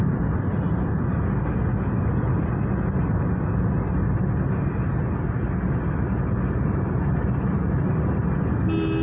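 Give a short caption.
Steady road and engine noise heard from inside a moving vehicle.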